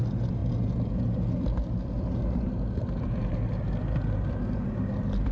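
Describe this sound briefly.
HO-scale model train running along the track: a steady motor whir with the rumble of wheels on the rails.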